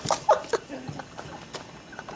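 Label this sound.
impact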